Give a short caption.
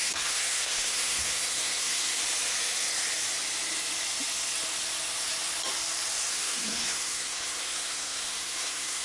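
A hot pan of sauce sizzling steadily on the hob, slowly fading, with a metal spoon clicking against the pan a couple of times as the sauce is scooped out.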